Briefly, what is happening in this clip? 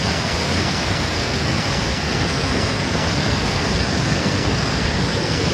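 Water pouring over a low dam spillway waterfall into churning white water: a loud, steady rushing roar.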